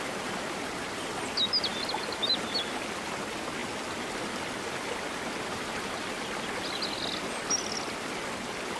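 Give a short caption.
Small stream cascading steadily over rocks, with four short bouts of high chirping calls.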